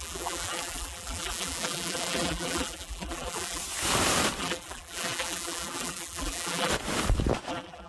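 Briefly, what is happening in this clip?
Dry grass rustling and crackling as it is handled and pushed into a woven plastic sack.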